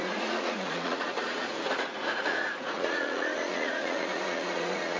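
Rally car engine running hard, heard from inside the cabin, holding a steady pitch that dips slightly about a second in. Underneath is a constant rush of tyre and road noise.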